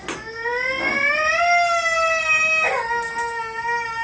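A young child's long wailing cry, high and drawn out. It rises in pitch, drops to a lower held note about three seconds in, and carries on.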